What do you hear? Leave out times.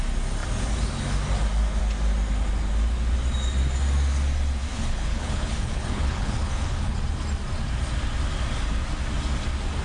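Car engine and road noise in city traffic. It idles with a steady hum.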